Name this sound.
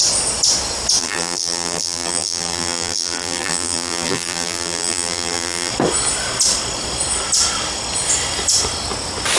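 chirping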